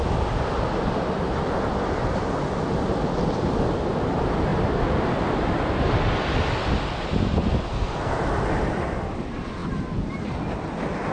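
Ocean surf breaking and washing up over the sand in a steady rush that swells and eases with the waves, with wind buffeting the microphone.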